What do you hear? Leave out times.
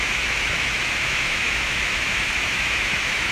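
Steady, even hiss of background noise, strongest in the upper-middle range, with no other sound standing out.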